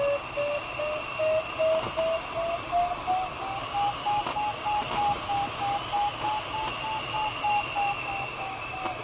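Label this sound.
variometer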